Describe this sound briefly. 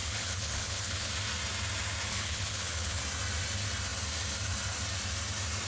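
Doff superheated steam cleaning lance spraying a continuous jet of hot water and steam onto a patio slab to strip black spots: a steady, loud hiss, with a low steady hum underneath.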